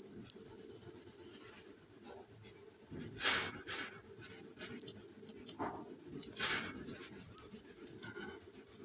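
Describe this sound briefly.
An insect chirping in a high, rapid, even pulse, with a few faint clicks.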